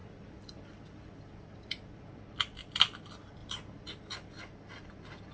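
Chewing a thin, crispy deep-fried crab-flavoured cracker: a scattering of short, sharp crunches and crackles at uneven intervals, starting about one and a half seconds in.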